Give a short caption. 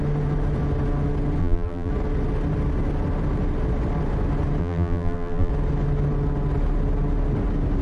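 Quest Kodiak's turboprop engine and propeller running steadily at takeoff power during the takeoff roll on a grass airstrip: a constant drone with steady tones.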